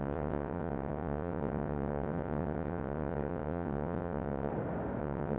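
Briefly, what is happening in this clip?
MAN TGS 26.320 lorry's diesel engine and tyres at a steady cruise, an even, unchanging drone of engine and road noise.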